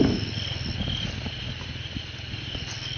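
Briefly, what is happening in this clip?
Night insects calling faintly.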